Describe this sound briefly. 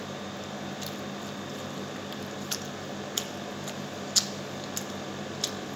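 Close-miked eating sounds of a person eating rice and pork by hand: soft, squishy chewing with scattered sharp mouth clicks and smacks.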